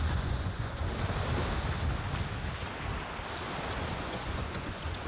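Ocean surf washing up the beach in a steady rush, with wind buffeting the microphone in a low rumble.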